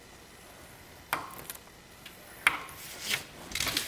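Cardstock and a scoring tool being handled on a plastic scoring board: two light taps about a second and a half apart, then soft rustling as the card is slid across the board near the end.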